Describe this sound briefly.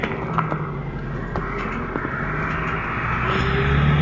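GAZelle Next minibus engine and road noise heard from inside the passenger cabin while driving.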